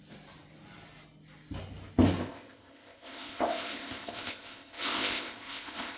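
A metal clank about one and a half seconds in, as the lid of a large stainless-steel storage container is handled, followed by a plastic bag rustling and crinkling as it is pulled out of the container.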